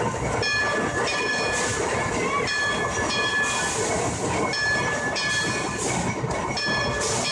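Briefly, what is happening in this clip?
Climax geared steam locomotive running, heard from on board: a steady rush of steam and working machinery.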